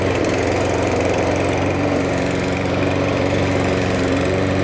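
Hyundai HYM430SPER self-propelled petrol lawnmower engine running steadily, cutting out just before the end.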